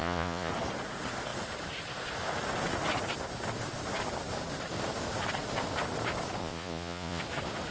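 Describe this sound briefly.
Gale-force wind and heavy surf breaking on a beach: a loud, unbroken rush of wind and waves, with the wind buffeting the microphone.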